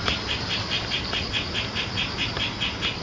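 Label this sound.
frog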